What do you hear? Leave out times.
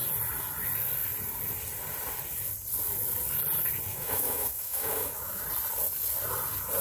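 Garden hose spray wand jetting water onto a fabric yurt window panel to wash it: a steady hiss of spray with water spattering on the fabric, rising and falling a little as the spray moves.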